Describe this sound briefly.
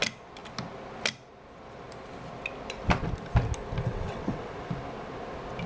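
Motorcraft 2150 two-barrel carburetor handled and turned over by hand, its metal parts giving sharp clicks and knocks over a steady background hum. The clicks are scattered.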